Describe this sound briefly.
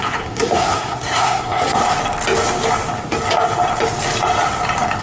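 A wooden spatula stirring puffed lotus seeds (makhana) around a nonstick pan in ghee.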